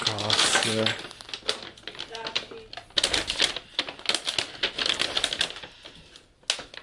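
Brown kraft paper shopping bag rustling and crinkling as it is held open and rummaged through, a rapid, uneven run of papery crackles.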